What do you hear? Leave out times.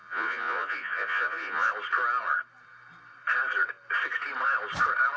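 NOAA Weather Radio broadcast voice reading a severe weather warning, sounding thin through a weather radio's small speaker.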